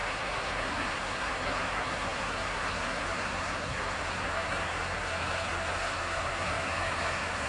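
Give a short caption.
Six-cylinder 411 cubic-inch diesel engine of a 2010 Case IH Maxxum 125 tractor idling steadily.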